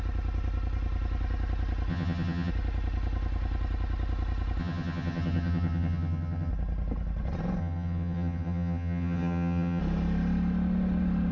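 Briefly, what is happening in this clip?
ATV engine idling steadily.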